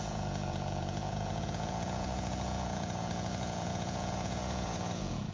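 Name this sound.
chainsaw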